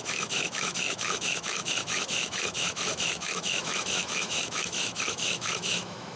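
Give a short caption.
Pine bow drill being worked: the bow sawn back and forth spins the spindle in the hearth board, giving a squeaky rubbing squeal on every stroke.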